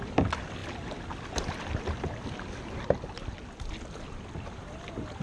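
Kayak paddle strokes and water splashing and lapping against a plastic sit-on-top kayak, over a steady low wind rumble on the microphone. Sharp splashes stand out about half a second in and again about three seconds in.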